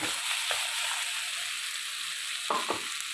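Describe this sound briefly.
Onions, tomatoes, green chillies and herbs sizzling in hot oil in a kadai while being sautéed, with a steady frying hiss. A wooden spatula knocks and scrapes against the pan several times as it stirs.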